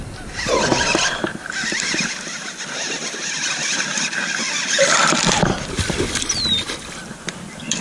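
Irregular knocks and rustling handling noise in a small fishing boat, louder about half a second in and again around four and a half to five and a half seconds in.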